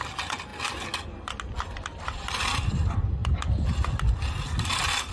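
Scattered small clicks and scraping of toy RC car tyres on gritty concrete as the RC Audi strains against a tow line and drags the rock crawler, with two short hisses and a low rumble coming in about halfway.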